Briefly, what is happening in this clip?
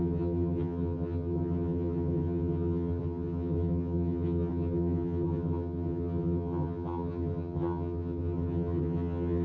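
Steady low rumble of a bicycle rolling along an asphalt trail: tyre noise on the pavement and wind over the handlebar-mounted microphone.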